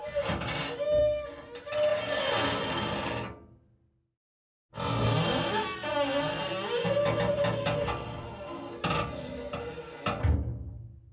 Foley Object Metal Oven Creaks Mono
Old Oven Metal Creaks (x20).
Gear: AKG C411 (x10) // Geofón (x10)